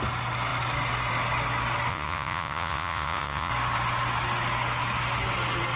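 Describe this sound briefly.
Steady diesel engine sound from an HO-scale model locomotive's onboard sound system, running evenly with a low hum under a constant hiss.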